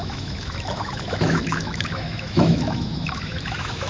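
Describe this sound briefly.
Water lapping and trickling against the hull of a small rocking boat, with a few low thumps as feet shift weight on the boat's floor.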